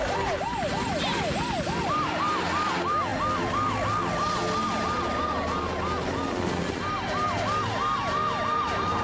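Several emergency-vehicle sirens sounding together, each a fast repeating up-and-down wail; a second, higher-pitched siren joins about one and a half seconds in, over a steady low hum.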